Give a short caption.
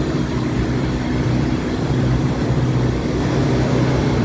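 Freight train locomotive running nearby: a steady low engine hum with a rumbling noise underneath.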